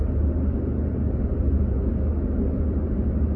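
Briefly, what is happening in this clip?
Steady low hum of a generator running.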